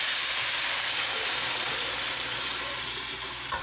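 Chicken and peppers sizzling in a hot aluminium pot as a thin orange liquid is poured over them, the hiss loudest at first and dying down as the liquid goes in. A short high-pitched gliding sound near the end.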